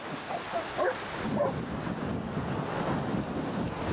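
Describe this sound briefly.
Ocean surf washing steadily, with wind on the microphone.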